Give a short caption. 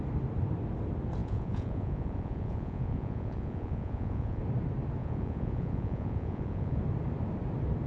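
Steady low rumble of outdoor background noise.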